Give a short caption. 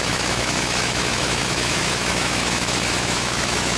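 Makita 18-volt cordless impact wrench hammering nonstop at full power on a large, tight wheel nut, a loud steady rattle that never changes pitch. The nut does not come loose: the wrench can't break it free.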